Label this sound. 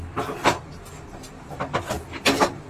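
handling noise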